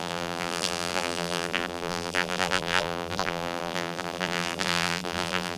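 Ambience of a large outdoor crowd in a lull: a steady low hum under a faint wash of noise, with scattered small clicks and knocks.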